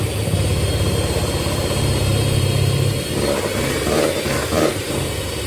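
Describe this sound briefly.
Kenwood electric hand mixer running steadily, its beaters whirring through cake batter in a stainless steel bowl.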